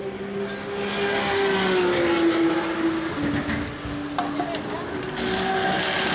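Race-car engine notes droning, their pitch sliding down about halfway through, mixed with the sharp clicks and a hissing rattle of pneumatic wheel guns near the end as the GT86's wheels are changed in the pit stop.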